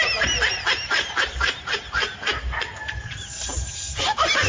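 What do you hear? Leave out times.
Laughter.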